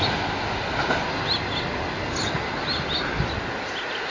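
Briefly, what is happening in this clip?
A train led by a D 445 diesel locomotive with two ALn 663 railcars runs away down the line. Its engine rumble and rail noise fade steadily into the distance.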